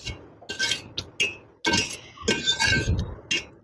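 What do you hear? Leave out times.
Eating utensils clinking and scraping against a dish of noodles.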